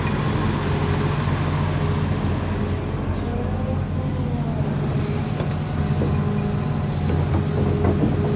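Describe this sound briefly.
Hidromek 220LC crawler excavator's diesel engine idling steadily.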